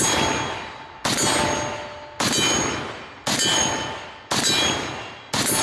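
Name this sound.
gunshot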